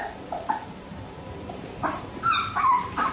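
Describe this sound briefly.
A one-month-old Labrador retriever puppy giving small, high-pitched yips and barks while playing at a slipper, each call falling in pitch.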